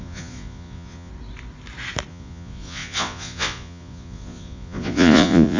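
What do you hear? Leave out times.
Sheet-metal clunks and rattles from handling a Lortone 130 lapidary trim saw.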